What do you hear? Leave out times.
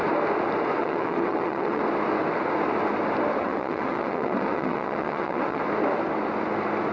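Steady rushing noise, like surf or wind.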